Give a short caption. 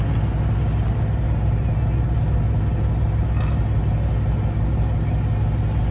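Semi truck's diesel engine running steadily, heard from inside the cab, a constant low hum with road noise as the truck rolls slowly in traffic.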